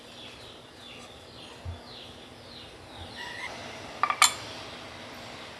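A quick cluster of sharp clacks about four seconds in as a wooden chopping board is hung back on its wall hook, over faint bird chirps and near-silent room tone.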